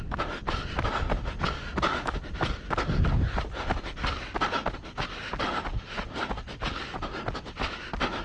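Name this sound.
footsteps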